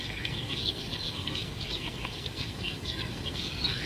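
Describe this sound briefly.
A mixed chorus of wild birds chirping and calling, with repeated short downward-sliding calls, over a steady low background rumble.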